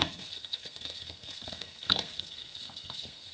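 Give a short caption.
Nigerian Dwarf goat kids' small hooves scampering on a dirt and straw barn floor.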